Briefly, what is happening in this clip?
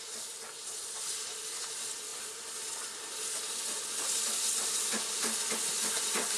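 BR Standard Class 9F two-cylinder 2-10-0 steam locomotive No 92212 passing at close range with a passenger train.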